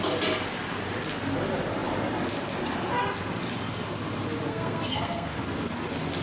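Egg fried rice sizzling steadily in a steel wok over a gas flame, with a few short clinks and scrapes of the metal ladle.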